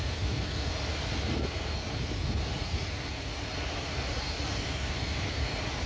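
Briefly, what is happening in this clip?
Airbus A321neo jet engines running at taxi power as the airliner rolls toward the gate: a steady rumble and hiss with a faint high whine.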